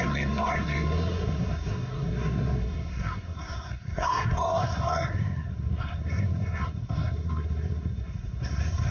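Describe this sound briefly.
Side-by-side UTV engine running and revving up and down in several slow swells while the machine sits stuck deep in mud, with voices over it.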